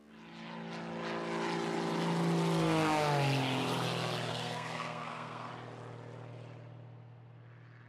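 A propeller aircraft flying past. The sound swells to its loudest about two and a half seconds in, its pitch drops as it goes by, and then it fades away.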